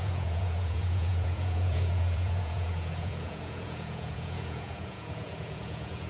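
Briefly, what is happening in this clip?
A steady low hum of a motor or machine, swelling and easing a little in loudness.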